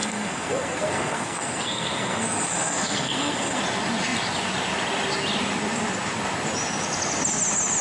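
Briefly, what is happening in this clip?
Small birds chirping over the faint engine of a Class 141 diesel railbus setting off and approaching.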